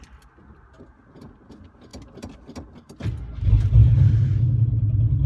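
Matador's 5.9-litre (360) V8 cranks and catches about two and a half seconds in, after a few light clicks. It settles into a loud, steady low rumble.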